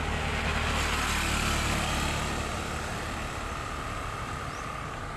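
A road vehicle passing by: its engine hum and tyre noise swell to a peak about a second in, then fade away.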